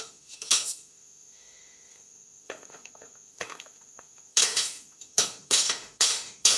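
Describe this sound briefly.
Metal slotted spatula knocking and scraping against a plastic bowl while tossing fried fish with sliced vegetables, in several short bursts of clicks and clinks.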